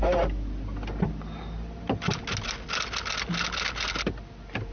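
A car failing to start: a rapid run of clicks, about eight a second, starts about two seconds in and lasts about two seconds, with a few single clicks around it, over a low steady hum.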